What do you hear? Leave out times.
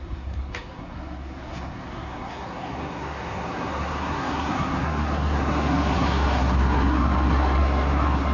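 Road traffic: vehicles passing close by.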